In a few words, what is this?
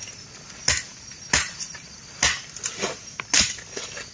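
machete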